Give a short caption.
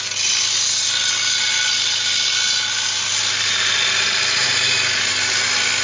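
Electric belt grinder running and grinding a steel disc.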